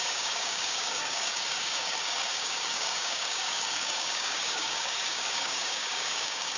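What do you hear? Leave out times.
Angle grinder running steadily with a thin high whine, its disc grinding against the surface of a log that is spinning on a wood lathe.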